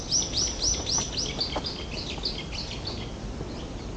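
A songbird singing among the trees: a run of quick, high, down-sweeping notes, about four a second, that breaks into a lower twitter and stops a little after three seconds in.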